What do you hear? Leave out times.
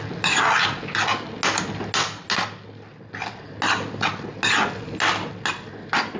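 Vegetable pizza filling (grated cabbage, carrot and capsicum with tomato sauce) being stirred in a metal pan. The stirring utensil scrapes and clinks against the pan in quick, irregular strokes, with a few longer scrapes.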